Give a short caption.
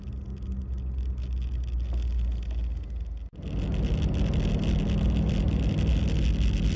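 A 2015 Toyota LandCruiser 79 series V8 turbo-diesel drives along a dirt road, its engine and tyre noise heard from inside the cabin as a steady low hum.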